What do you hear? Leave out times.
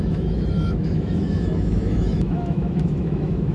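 Airliner cabin noise after landing: a steady low drone from the engines, with scattered light clicks.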